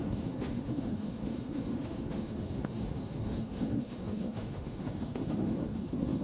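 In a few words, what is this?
steam locomotive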